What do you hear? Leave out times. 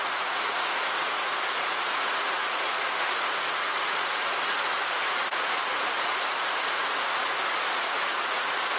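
Steady, loud hissing noise that holds unchanged throughout, with no distinct events in it.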